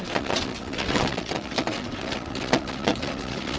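Camper van driving slowly, heard from inside the cab: a steady low rumble with many scattered crackles and clicks from the tyres on rough ground.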